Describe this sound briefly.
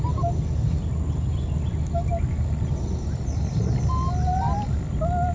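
Scattered short, high squeaky animal calls, a dozen or so, over a steady low rumble.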